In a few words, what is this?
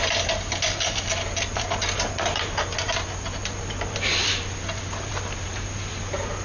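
metal clamps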